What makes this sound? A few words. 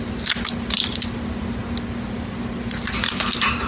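decal tape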